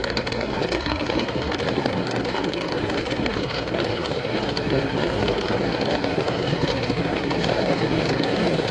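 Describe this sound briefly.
Motorcycle riding at road speed, likely the rider's Buell 1125R V-twin: steady wind rush over the bike-mounted camera with the engine running underneath.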